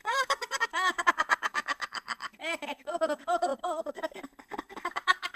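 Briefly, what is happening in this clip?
Comic character voice laughing.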